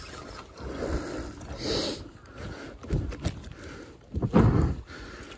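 Close handling noise from a spinning reel being cranked and the rod worked against a hooked yellowtail: irregular rustling and bumps, loudest about three and four and a half seconds in.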